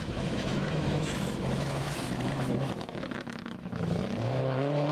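Rally car engine at high revs on a loose gravel stage, with the crunch and spray of gravel under the tyres; near the end the engine note climbs steadily as the car accelerates.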